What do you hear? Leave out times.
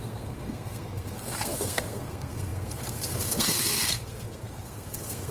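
A porcupine's raised quills rattle and rustle in short bursts.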